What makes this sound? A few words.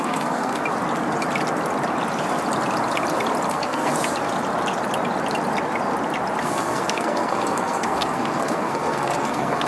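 cat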